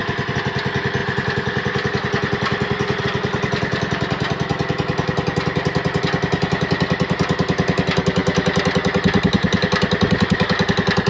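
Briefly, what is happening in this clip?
Wheel Horse B-80 riding mower's Kohler single-cylinder engine running steadily with an even firing beat.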